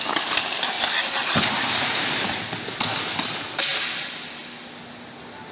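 A hockey player skating with a puck on rink ice: a steady hiss of skate blades on the ice with many small clicks of stick and puck. There is a heavier low thud about one and a half seconds in and a sharp knock about two and a half seconds in. The hiss fades away over the last couple of seconds.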